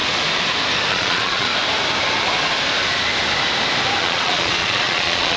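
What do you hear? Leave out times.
Steady din of an indoor water park: rushing water from the slides and play structures, with the chatter of a crowd mixed in.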